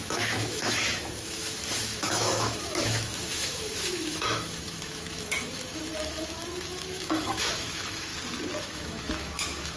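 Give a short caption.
Steel ladle clanking and scraping against an aluminium kadai as cooked rice is stirred into carrot masala, with a sizzle from the hot pan underneath.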